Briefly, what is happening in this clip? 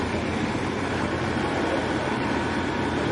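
A heavy engine running steadily at idle, with no revving.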